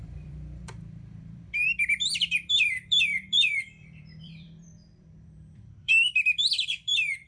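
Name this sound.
thrush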